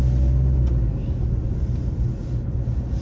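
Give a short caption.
Car engine and road noise heard from inside the cabin while driving.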